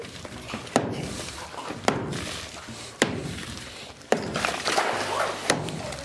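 Sharp knocks about once a second as a concrete-block wall is broken out, chunks of block cracking and falling. About five seconds in comes a splash as rubble drops into the water behind the wall.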